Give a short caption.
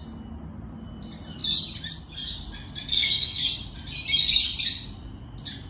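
Peach-faced lovebird chirping: short, high-pitched calls repeated over and over at irregular intervals, often in quick runs of two or three.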